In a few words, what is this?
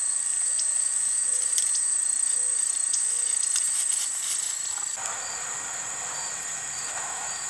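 insects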